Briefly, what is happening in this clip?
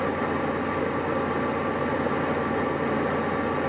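Electric air-conditioning blower running steadily: a constant rush of air from the dashboard vents with a steady whine.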